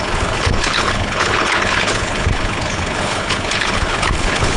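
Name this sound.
clicks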